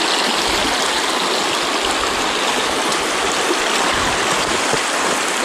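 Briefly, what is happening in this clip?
Shallow, rocky mountain stream rushing over stones, a steady wash of water.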